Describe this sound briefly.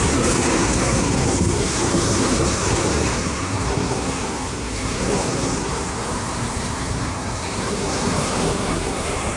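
Small sea waves breaking and washing up onto a pebble beach, with wind on the microphone.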